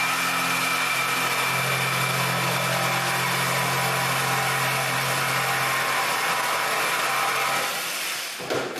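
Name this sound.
jigsaw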